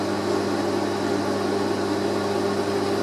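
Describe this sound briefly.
Steady hum and hiss of running equipment: a few low tones held unchanged under an even rushing noise.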